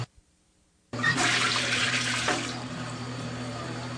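After a brief drop to silence, a toilet flushes: a loud rush of water starts about a second in and tapers off after a couple of seconds.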